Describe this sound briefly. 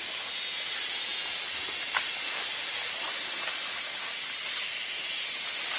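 Steady hiss of forest background noise.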